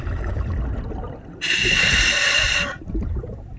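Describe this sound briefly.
Scuba diver breathing underwater through an OTS Guardian full-face mask regulator.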